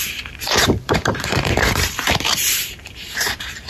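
Stiff paper pages of an album photobook being turned and handled: a run of short, faint rustles and scrapes, the loudest a little under two seconds in.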